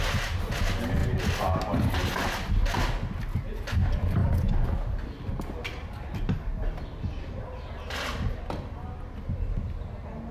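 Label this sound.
voices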